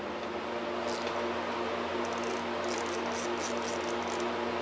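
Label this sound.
ratchet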